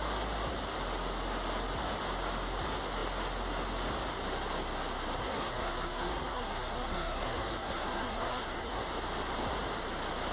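Flowing river water rushing steadily over rocks.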